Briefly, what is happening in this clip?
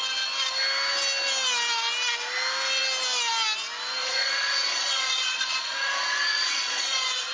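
Corded electric hand planer running continuously as it shaves rough timber beams.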